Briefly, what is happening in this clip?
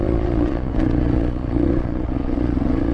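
Enduro dirt bike engine running under load on a trail.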